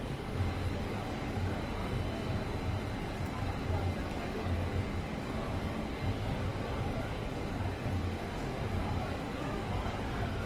neoscenes: backstage door, Angel Place
Sydney NSW, Australia